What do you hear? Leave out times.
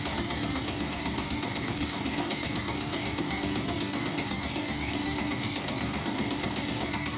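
Caterpillar C7/C9 HEUI diesel injector firing on a test bench: a fast, even ticking that never lets up, over the steady hum of the bench's motor and pump.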